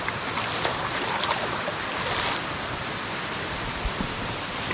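Steady rushing of flowing water, with a few faint clicks and a brief low thump about four seconds in.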